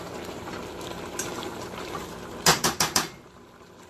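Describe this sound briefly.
Pot of vegetables and chicken in broth boiling hard on a gas burner, while a metal spoon stirs it and clinks against the stainless steel pot.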